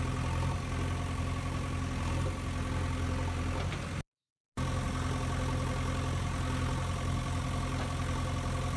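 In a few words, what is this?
engine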